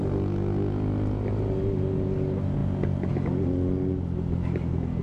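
Honda CG 160 single-cylinder motorcycle engine running at a steady cruising speed, its pitch holding nearly level, heard from the rider's seat.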